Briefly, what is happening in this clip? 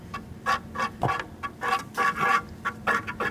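A thin stirring stick scraping and tapping against the bottom of a container as slime mixture is stirred.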